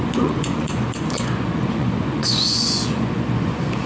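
Small fly-tying scissors snipping and clicking about five times in quick succession, trimming the butt end of the wire close to the bead. A brief high hiss follows about two and a half seconds in.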